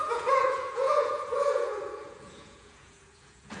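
A wordless high voice repeating a scooping note about twice a second, fading away within the first two seconds, then a single thump near the end.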